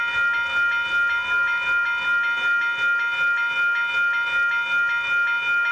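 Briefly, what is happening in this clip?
Railroad crossing warning bell ringing: a set of bright metallic tones struck over and over in a fast, even repeat.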